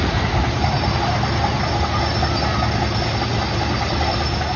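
Motor yacht engines running at low speed as the boat manoeuvres: a steady low rumble.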